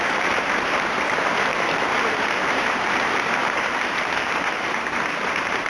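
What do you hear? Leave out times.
Congregation and clergy applauding.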